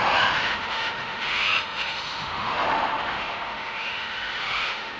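Traxxas E-Maxx RC truck with a Hobbywing 150A brushless motor system being driven on wet pavement: the motor whine rises and falls with the throttle over tyre hiss.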